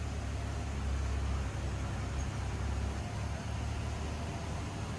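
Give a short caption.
Bus engine running with a low drone and road noise, heard from inside the front of the cabin while the bus is under way.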